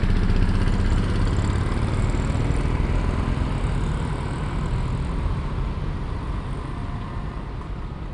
bangalor, karnataka, 24th main street
another recording at the same postion - this time on a monday morning ;-)
international city scapes - social ambiences and topographic field recordings
Bengaluru, Karnataka, India, 14 February 2011